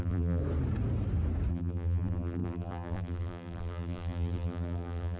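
Airport terminal ambience: a steady low rumble with a faint murmur of distant voices, easing slightly about halfway through.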